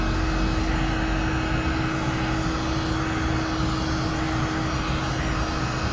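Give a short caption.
Handheld electric heat gun running steadily: its fan motor gives a constant hum with one steady tone over a hiss of blowing air. It is heating window tint film to shrink it onto a car's curved rear glass.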